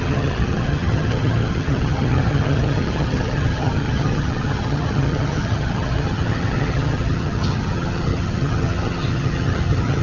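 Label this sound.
traffic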